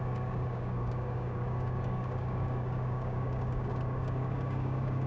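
Engine of a small off-road utility vehicle running steadily while under way, a constant hum with no change in speed.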